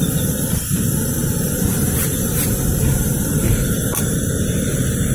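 Small gas canister camping stove burning with a steady hiss and low roar. A metal pot clinks once against the stove about three and a half seconds in.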